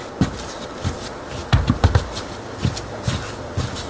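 Bread dough being kneaded by hand on a countertop: irregular soft thumps and slaps of the dough pressed and folded against the surface, with a quick run of louder thumps about two seconds in. A steady low hum starts near the end.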